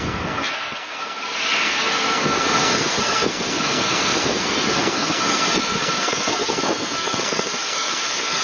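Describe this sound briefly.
Shelled corn pouring from an overhead load-out bin into a hopper-bottom grain trailer: a continuous rushing hiss of falling kernels with a faint steady high-pitched whine running underneath.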